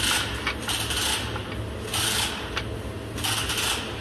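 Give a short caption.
Spider gears being worked out of a Ford 8.8 differential carrier.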